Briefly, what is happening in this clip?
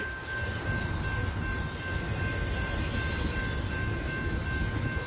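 Union Pacific intermodal train's double-stack container well cars rolling past at a grade crossing: a continuous rumble and clatter of wheels on rail. A steady high-pitched tone runs over it.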